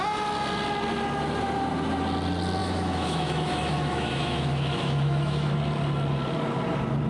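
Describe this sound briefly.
Fire engine's diesel engine running as it pulls out.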